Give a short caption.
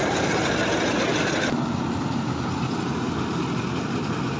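Tractor-mounted combine harvester running in a paddy field.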